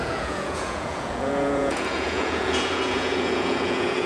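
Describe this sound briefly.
Steady running noise of RC model vehicles over exhibition-hall background.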